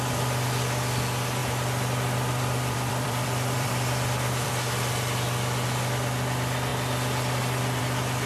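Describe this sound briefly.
Detroit Diesel engine powering a Frick circular sawmill, running steadily with a constant low hum.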